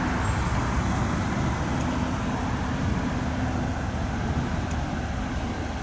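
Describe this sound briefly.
French two-tone emergency sirens over city traffic.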